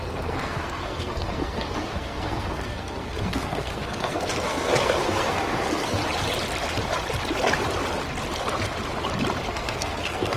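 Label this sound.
wind and waves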